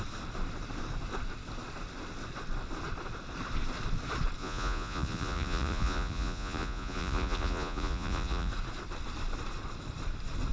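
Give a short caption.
Wind buffeting the microphone over the steady rush and spray of water under a kneeboard being towed at speed through a boat's wake.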